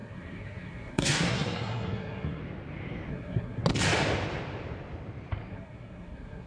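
Aerial firework shells bursting: two loud booms about two and a half seconds apart, each trailing off in a long echo. A faint crack follows a couple of seconds after the second boom.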